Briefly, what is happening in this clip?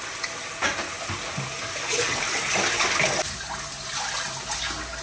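Water running and splashing, with irregular clatters and knocks.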